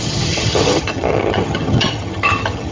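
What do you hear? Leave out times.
Kitchen cooking sounds: food sizzling in a pan while metal utensils clink and scrape against pots and dishes.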